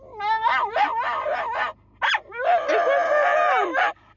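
Patterdale terrier puppy 'singing': whining and yowling in pitched, gliding calls. A run of short rising-and-falling yelps is followed about two-thirds in by one long wavering howl, excitement at the prospect of her walk.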